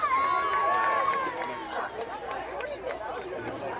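Sideline spectators at a rugby match shouting and calling out, several voices overlapping, with one long held yell in the first second and a half. The voices grow quieter toward the end.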